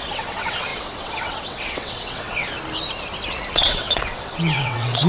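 Nature ambience of an insect chorus, a steady high trill like crickets, with many short bird chirps over it. Near the end come a few sharp clicks and then a low voice sound, rising and falling in pitch.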